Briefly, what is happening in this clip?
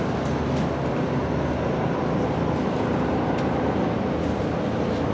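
Steady low drone of ship engines carrying across the harbour water, with a few faint clicks now and then.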